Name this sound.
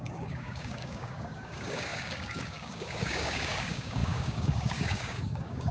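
waves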